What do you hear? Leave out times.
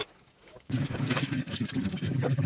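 Scattered clicks and knocks of tools and copper pipe being handled during pipework under the floorboards.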